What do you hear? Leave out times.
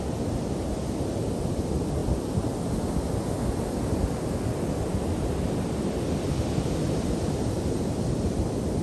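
Ocean surf breaking on a sandy beach.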